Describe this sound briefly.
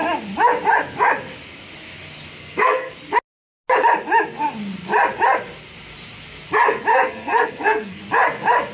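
A dog barking in repeated bouts of several quick barks.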